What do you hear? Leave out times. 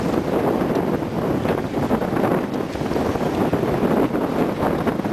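Strong wind buffeting the microphone on the foredeck of a sailing catamaran under way, mixed with the rush of sea water along the hulls. The noise is loud and gusting, with brief lulls.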